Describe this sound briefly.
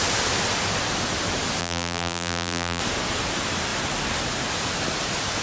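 Waterfall and river rapids rushing.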